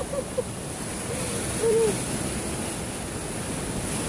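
Sea surf washing and breaking over coastal rocks, a steady rushing wash. A few short voice sounds come through near the start and once about two seconds in.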